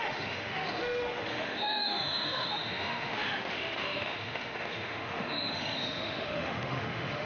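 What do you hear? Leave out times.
Basketball being dribbled on a wooden court amid the constant hubbub of many voices in a large hall.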